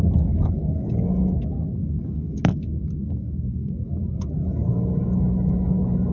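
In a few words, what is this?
car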